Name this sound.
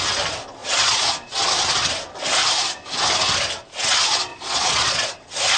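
crosscut saw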